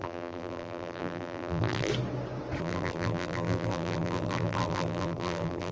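Small clicks and scraping of hand tools against a car amplifier's circuit board during soldering work. Over it runs a low steady hum that starts about one and a half seconds in and stops near the end.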